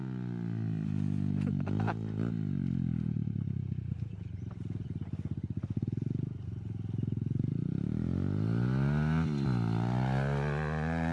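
Small pit bike's single-cylinder four-stroke engine being ridden: the revs fall at first, settle into a low, pulsing chug through the middle, then climb again near the end. Two sharp knocks come about one and a half seconds in.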